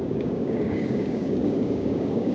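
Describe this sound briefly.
Steady low rush of wind buffeting the microphone, with ocean surf behind it. A few faint clicks and rustles come from a plastic bait bag and wire crab snares being handled.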